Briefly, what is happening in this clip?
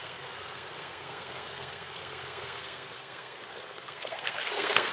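Steady rush of a wide river's flowing water.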